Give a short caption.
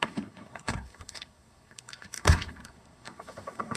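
A door being opened: clicks and rattles of the handle and latch.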